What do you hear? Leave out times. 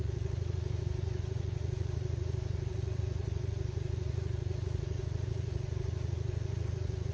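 Subaru Impreza WRX STI (GDB) turbocharged 2.0-litre flat-four idling steadily through an APEX N1 Evolution rear muffler, heard at the tailpipe.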